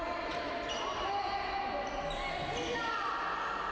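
Handball bouncing on the sports hall floor during play, with voices and several held high-pitched sounds echoing in the hall, one falling in pitch near the end.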